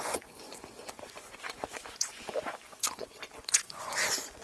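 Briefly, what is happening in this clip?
Close-miked biting and chewing of a large, oily pork-belly zongzi of sticky glutinous rice: many short, irregular wet bites and chews follow one another.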